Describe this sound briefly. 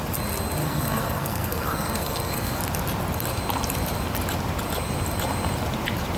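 Kitten eating wet cat food.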